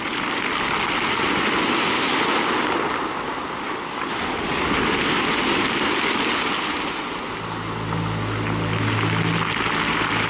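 Rushing underwater water noise that swells and fades about every three to four seconds. From about two-thirds of the way through, a low steady hum of several tones joins in.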